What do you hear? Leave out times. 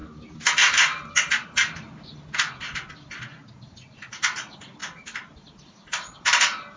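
Irregular metallic clanks and knocks of square steel tubing and fittings being handled and fitted together, in three louder clusters.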